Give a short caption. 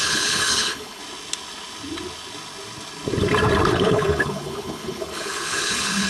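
Scuba regulator breathing underwater.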